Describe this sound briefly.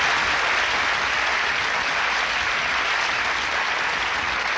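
Studio audience applauding steadily.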